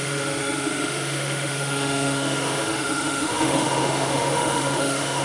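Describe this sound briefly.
A 775 DC hobby motor spindle runs steadily while a 4 mm high-speed steel end mill cuts a slot in brass. The motor's steady whine sits under a rasping cutting noise that swells in stretches as the cut loads.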